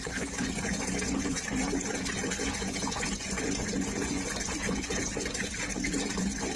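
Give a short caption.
Water running steadily, with a low steady hum underneath.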